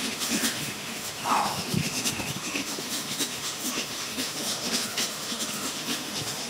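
Pug puppies playing on a concrete floor: faint scratching and pattering of their claws and paws, with a short puppy whimper about a second in.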